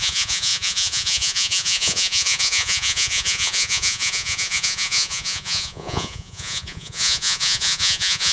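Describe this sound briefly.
Steel stabilizer bar being dry-sanded by hand with coarse 60-grit sandpaper: rapid back-and-forth scraping strokes.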